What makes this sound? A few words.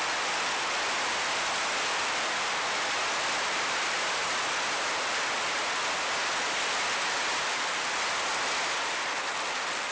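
hand flare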